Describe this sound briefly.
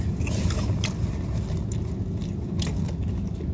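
A person chewing and biting into a slice of pizza close to the microphone, with many short mouth clicks throughout, over a steady low hum.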